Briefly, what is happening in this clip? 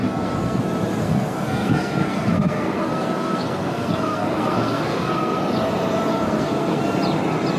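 Emergency-vehicle siren wailing, its pitch slowly wavering up and down, over a steady background of street noise, with a few short knocks.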